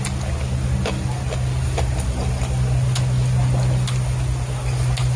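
Chewing with a faint sharp mouth click about once a second, over a steady low hum.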